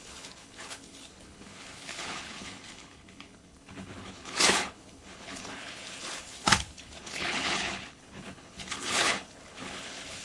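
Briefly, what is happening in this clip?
Soaked kitchen sponges squeezed and kneaded by gloved hands in a basin of foamy green liquid soap: irregular wet squelches and foam crackles.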